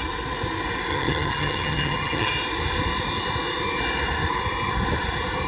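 Antonov An-124-100's four Progress D-18T turbofan engines whining steadily at taxi power. Wind buffets the microphone with a gusty low rumble.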